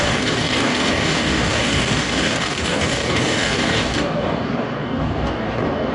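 Electric arc welding on steel: a continuous crackle for about four seconds, then the arc stops.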